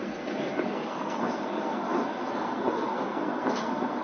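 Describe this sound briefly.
Passenger train running at speed, heard from inside the carriage: a steady rumble of wheels on rails with occasional clicks.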